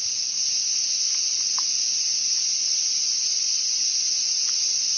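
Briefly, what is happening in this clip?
Steady, high-pitched chorus of summer insects.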